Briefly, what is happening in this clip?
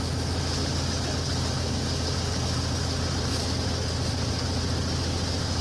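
A boat's engine running at a constant pace, a steady low drone with an even hiss above it, heard from aboard the boat.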